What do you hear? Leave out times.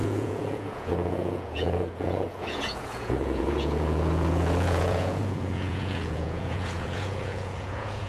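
GINAF Dakar rally truck's diesel engine driven hard on a dirt track, the revs climbing and dropping again and again through the gears, with loud rushes of sound as it passes close by several times.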